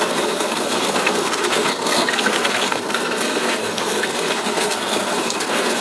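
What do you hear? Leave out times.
Steady, loud, rapid mechanical clatter and rumble from a dog-training rig being pulled over a gravel road by a sled-dog team.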